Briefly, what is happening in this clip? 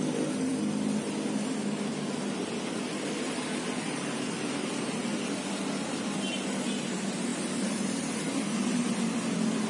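Busy street traffic, mostly motor scooters with some cars, passing close by. Engine hum swells and fades as individual bikes go past, over a steady roar of tyres and traffic.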